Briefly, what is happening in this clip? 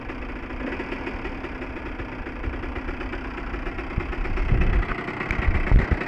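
1995 Honda CR125's single-cylinder two-stroke engine idling steadily, warming up to operating temperature after a fresh top-end rebuild.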